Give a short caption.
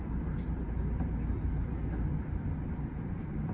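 Tama Toshi Monorail train running along its concrete track beam, heard from inside the front car: a steady low rumble from its rubber tyres and drive.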